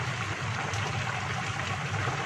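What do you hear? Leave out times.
Vegetable soup boiling in a pan on a gas stove: a steady bubbling hiss.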